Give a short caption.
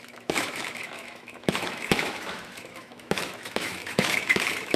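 Boxing gloves hitting a punching bag: sharp, irregular smacks, some in quick pairs, with short pauses between flurries.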